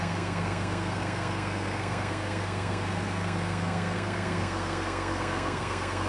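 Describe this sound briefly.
John Deere 310E backhoe loader's 4.5-litre four-cylinder diesel engine running steadily while the backhoe boom and bucket are worked, its pitch shifting slightly at times. A single short clunk comes late on.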